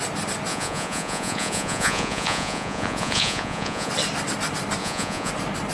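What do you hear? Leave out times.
Colored pencil scribbling quickly back and forth on coloring-book paper: a steady, rapid rubbing.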